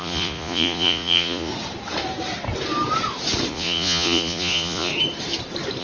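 Birds calling: a short whistled note that rises and drops, repeated about every three and a half seconds, with runs of four or five quick, higher chirps in between. A sharp click sounds at the very start.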